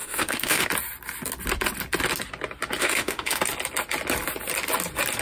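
Plastic snack bag crinkling and crackling as it is handled and cut open: a dense run of sharp, irregular clicks.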